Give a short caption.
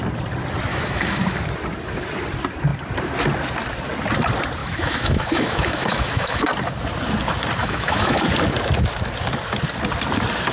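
Water rushing and splashing along the hull of a small wooden open sailboat running under sail, with wind on the microphone and scattered sharp knocks and splashes at irregular moments.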